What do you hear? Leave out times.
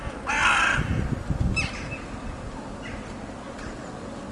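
Crows cawing.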